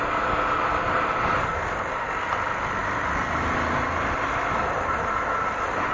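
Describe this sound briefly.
Motorcycle running at low road speed, a quiet, steady engine and road noise with a faint steady whine, picked up by the bike-mounted camera.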